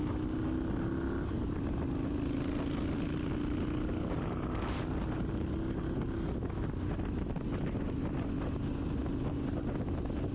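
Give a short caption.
Triumph Scrambler 900's 270-degree parallel-twin engine through an aftermarket ZARD exhaust, heard from the rider's seat at road speed.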